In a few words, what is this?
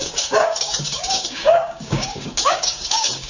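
dog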